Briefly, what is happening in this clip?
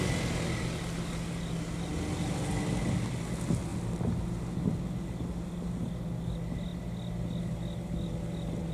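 A car (an SUV) driving past close by and across the rail crossing.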